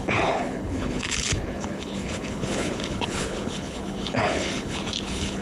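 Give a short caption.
Knee pads being pulled up over the knees: fabric rustling with a few short scrapes and rasps.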